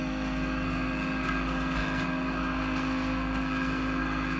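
Steady electric hum with several fixed tones, unchanging throughout.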